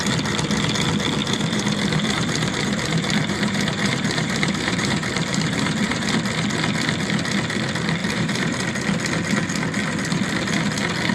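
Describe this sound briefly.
Model Stirling (hot-air) engine running on its burner flame, its flywheels and linkage making a fast, even mechanical clatter. The engine's fault has been repaired.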